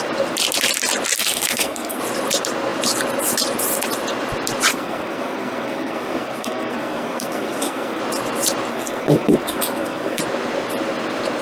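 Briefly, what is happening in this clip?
Football trading-card packs being opened and handled.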